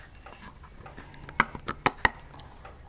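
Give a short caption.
Small unglazed clay pots being handled, picked up, set down and knocked against each other, giving scattered hard clinks and taps.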